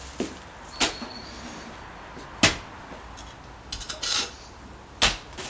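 A large knife striking hard into a giant pumpkin: four sharp, uneven chopping whacks, the third the loudest, with a short rasp between the last two as the blade cuts through the rind.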